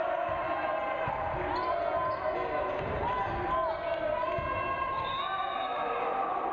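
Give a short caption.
Basketball being dribbled on a hardwood gym floor, with sneakers squeaking as players run and cut, and voices calling out in the hall.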